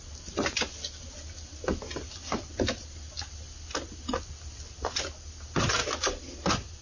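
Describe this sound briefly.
A cockatiel pecking and scratching inside a brown paper grocery bag: irregular sharp taps and clicks of beak and claws on the paper, with a few longer paper rustles and crinkles along the way.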